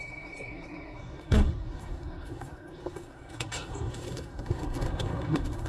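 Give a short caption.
A car's door-open warning tone sounds steadily.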